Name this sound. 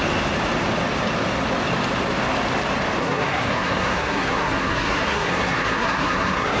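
tram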